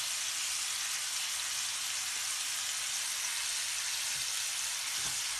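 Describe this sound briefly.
Marinated pork chops sizzling steadily in a hot ridged grill pan.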